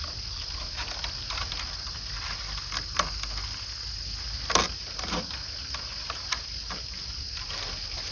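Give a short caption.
Thin bamboo strips clicking, ticking and rustling as they are threaded and pressed into a conical bamboo fish trap woven by hand, with a few dull handling knocks.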